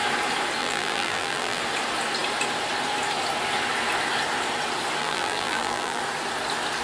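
Micro-mist nozzles of a terrarium rain system spraying: a steady watery hiss with scattered small drips, which cuts off suddenly near the end as the misting stops.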